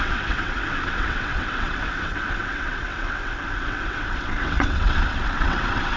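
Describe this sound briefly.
Wind rushing over the camera microphone in paraglider flight.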